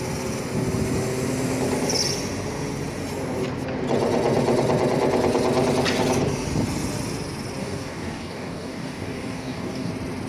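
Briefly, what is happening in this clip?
Hydraulic system of an Atlas 330.1 truck-mounted crane running under lever operation.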